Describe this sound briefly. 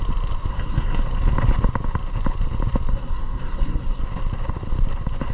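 Motorcycle running steadily while being ridden, with a dense, even rumble throughout.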